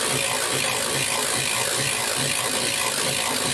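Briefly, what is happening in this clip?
BayGen Freeplay wind-up radio's crank handle being turned over and over, winding the internal mainspring through its gears: a steady, rapid mechanical clicking and whirring.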